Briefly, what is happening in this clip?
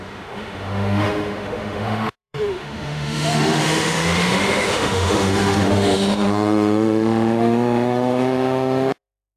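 Volkswagen Golf IV hill-climb race car's engine revving hard as it accelerates up the course, pitch climbing and dropping with each gear change.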